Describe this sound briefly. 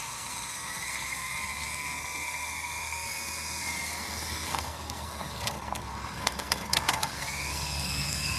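Toy remote-control coaxial helicopter's electric motor and rotors whining, the pitch rising and falling with the throttle as it hovers just off the ground.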